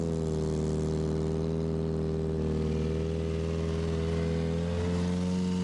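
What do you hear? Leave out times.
Kawasaki Ninja sport bike's inline-four engine idling steadily through an aftermarket full-system exhaust with a LeoVince-style muffler.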